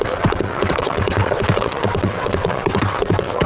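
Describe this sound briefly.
Hoofbeats of running horses: a quick, uneven clatter of many hoof strikes.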